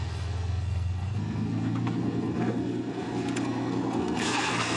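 Ford Ranger pickup's engine running on a dirt hill, its note growing fuller as it pulls harder about one and a half seconds in. Near the end a louder rushing noise joins it.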